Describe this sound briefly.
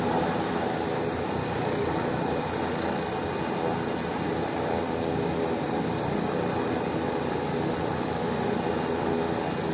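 AgustaWestland AW169 helicopter running on the ground before lift-off: its twin turboshaft engines give a steady whine over the noise of the turning rotor, holding an even pitch and loudness throughout.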